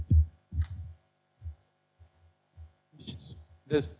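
Low, dull thumps and bumps of a microphone being handled, loudest in the first second. A few faint words start near the end.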